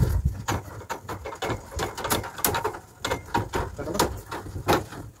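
Metal conduit pipe being turned by hand into the threaded hub of an electric meter base: an irregular run of small clicks and scrapes from the oiled threads working in.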